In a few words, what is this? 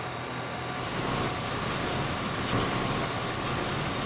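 spray gun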